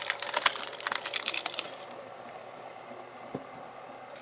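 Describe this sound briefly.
Firewood splitting machine running steadily with an engine hum while logs are split.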